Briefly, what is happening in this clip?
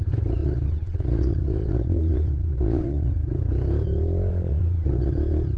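Off-road trail motorcycle's engine running under changing throttle, its pitch rising and falling, with rattling and knocks from riding over rough ground.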